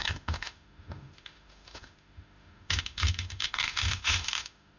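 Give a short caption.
Close-up handling of glass beads strung on elastic cord: a few scattered clicks and brushes.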